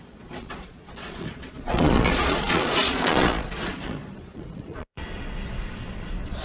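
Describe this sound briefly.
A cat jumping at a door and hanging from its lever handle.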